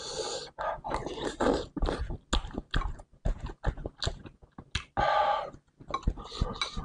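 Close-up mouth sounds of a man eating spicy bakso: huffing breaths blown out through pursed lips against the chili heat of the sambal, among smacking and wet clicking mouth noises.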